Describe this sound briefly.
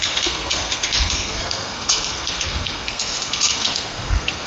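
Computer keyboard typing.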